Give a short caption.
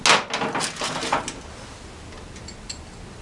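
Steel parts clinking as a ball bearing and a pressing sleeve are handled and set onto a motorcycle gearbox input shaft under a hydraulic press.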